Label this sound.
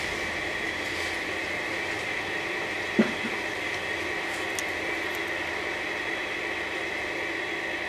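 model train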